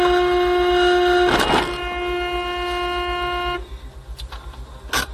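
Car horn held in one long steady blast of about four seconds that cuts off suddenly. A short harsh burst of noise sounds about one and a half seconds in, and a couple of sharp knocks come near the end, over a low rumble.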